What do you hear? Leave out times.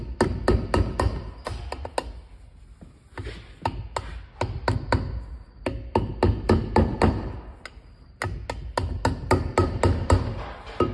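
Ball-peen hammer tapping a seal into the centre bore of a John Deere 8000-series MFWD clutch housing.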